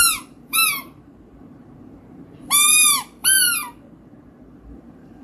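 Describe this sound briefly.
Squeakers in the soles of children's squeaky flip-flops, pressed by hand.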